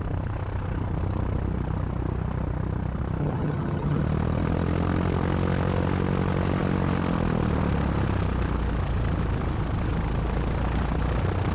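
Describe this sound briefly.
The Cessna 177RG Cardinal's four-cylinder Lycoming engine and propeller running at low taxi power, heard from a camera on the fuselage: a steady drone under a low rumble.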